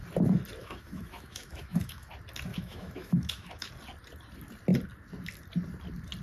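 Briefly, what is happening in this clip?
Close-miked eating sounds: chewing and wet mouth smacks.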